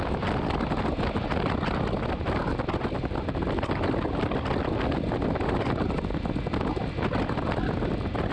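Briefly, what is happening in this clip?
Wind buffeting the microphone of a moving motorcycle: a loud, steady rush with the motorcycle's running mixed underneath.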